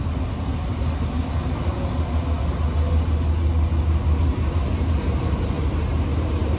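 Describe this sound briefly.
Inside a rubber-tyred Alstom NS-93 metro car running between stations.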